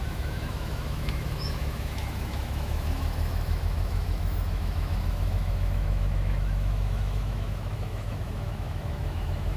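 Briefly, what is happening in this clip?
Heavy diesel engine of earthmoving machinery running steadily, a deep low sound with no sharp changes.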